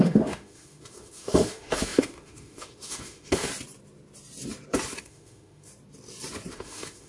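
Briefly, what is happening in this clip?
Thick cardboard flashcards being handled.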